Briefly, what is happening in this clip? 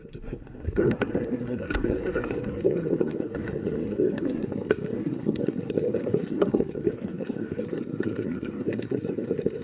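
Underwater sound picked up by a submerged camera over a coral reef: a muffled, steady water rush with many faint crackles throughout.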